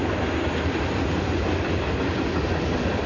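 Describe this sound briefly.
Freight cars of a long mixed train, covered hoppers and tank cars, rolling past at speed over a grade crossing: steel wheels clattering over the rail joints in a clickety-clack, over a continuous rumble.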